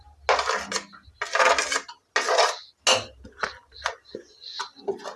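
A steel spoon scraping and knocking against a plate and an aluminium pot as cooked rice is spooned into the pot: three scraping strokes, a sharp knock about three seconds in, then lighter clicks.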